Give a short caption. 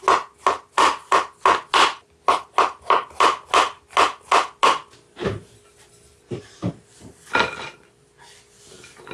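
Chef's knife slicing button mushrooms on a bamboo cutting board.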